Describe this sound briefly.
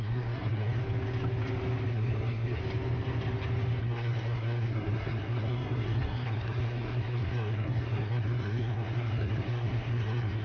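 Deutz-Fahr Agrotron 180.7 tractor's six-cylinder diesel running steadily under load while powering a 4.3 m flail mulcher, heard from inside the cab as an unbroken low drone with a steady whine above it.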